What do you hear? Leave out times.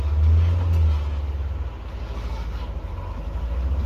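Jeep-bodied rock crawler's engine running and revving in uneven surges as it works its way up a boulder ledge, with voices talking in the background.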